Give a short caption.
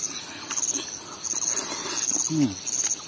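Close-up mouth sounds of eating spicy crab curry: sucking and slurping curry and meat from pieces of crab shell.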